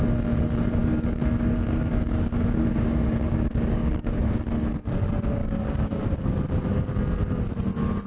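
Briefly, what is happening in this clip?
Snowmobile engine running at a steady high cruising speed, a constant drone over rushing track and wind noise.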